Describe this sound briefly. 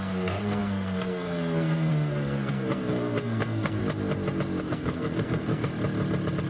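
Tuned Vespa PX125 two-stroke engine (Quattrini M1X reed-valve cylinder, 34 mm Dell'Orto carburettor) running through an original 1980s T5 exhaust box. It idles between repeated throttle blips that rise and fall.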